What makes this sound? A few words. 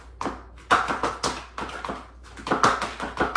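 high heels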